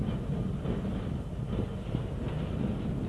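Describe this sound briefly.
Glasgow Coronation Mark 1 tramcar running on street track: a steady rumble of motors and wheels on rail.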